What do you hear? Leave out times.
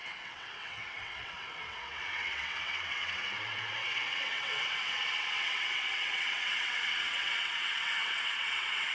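Model diesel locomotive with a DCC sound decoder passing by and playing its diesel engine sound through its small speaker, with the train running along the track.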